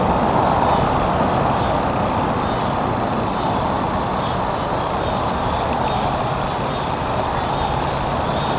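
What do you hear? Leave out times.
Shallow creek water running over stones, a steady rushing, with faint short high chirps repeating over it.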